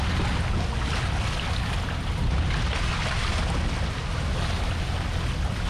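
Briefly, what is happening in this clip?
Wind buffeting the microphone in a steady low rumble, over seawater washing against the rock breakwater.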